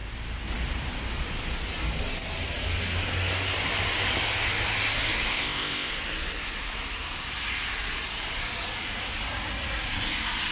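Road traffic on a rain-wet street: a steady hiss of tyres on wet asphalt, with a low engine rumble swelling about three to five seconds in as a vehicle passes.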